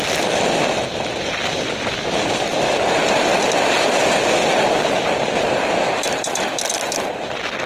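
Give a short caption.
Wind rushing over a helmet camera's microphone as a downhill mountain bike runs fast along a dirt trail, mixed with the rumble of the tyres on the ground. The noise swells and eases as the speed changes, and short clatters from the bike come through a few times.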